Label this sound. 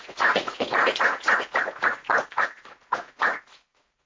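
applause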